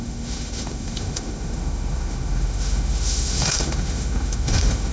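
Low, steady vehicle rumble heard from inside a car's cabin while it waits at the ferry ramp, growing a little louder partway through. Two short bursts of noise, about three and a half and five seconds in, stand out above it.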